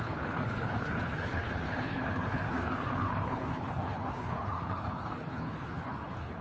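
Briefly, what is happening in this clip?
Police siren wailing slowly.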